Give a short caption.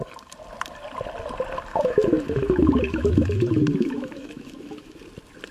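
Underwater ambience while snorkeling: a faint steady hum with scattered sharp clicks.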